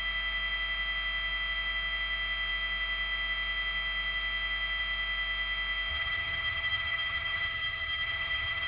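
Electric quorum bell ringing continuously as a steady buzzing ring with several fixed tones over a low hum, summoning members to the chamber for a quorum count.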